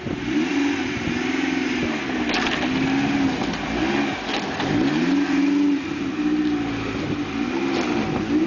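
Suzuki SJ 4x4's engine revving up and down over and over as the truck crawls down a steep bank into a stream. A few sharp knocks break in along the way.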